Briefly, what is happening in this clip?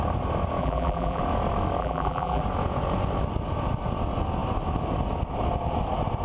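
Enduro dirt bike's engine running while riding, its note rising and falling with the throttle.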